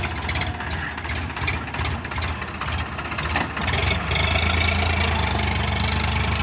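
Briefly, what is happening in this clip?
Sonalika DI 750 tractor's diesel engine running under load as it pulls a trolley heaped with sand.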